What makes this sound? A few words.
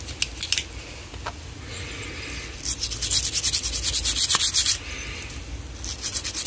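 toothbrush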